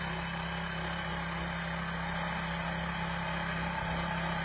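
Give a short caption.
Rear-tine garden tiller's engine running steadily under load as the tines churn through the soil.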